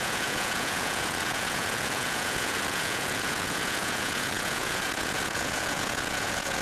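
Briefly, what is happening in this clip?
RC model airplane's motor and propeller running steadily, heard loud through the onboard microphone with rushing air. The motor's pitch steps up and down slightly several times as the throttle changes.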